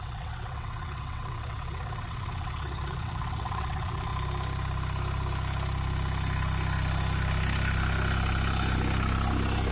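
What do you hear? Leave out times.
Captain 250 DI compact tractor's diesel engine running steadily as it pulls a tine cultivator through the soil, growing gradually louder as it approaches.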